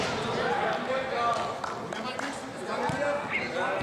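Voices of players and spectators calling out in an indoor football hall, with a few dull thuds of the ball being kicked or bouncing.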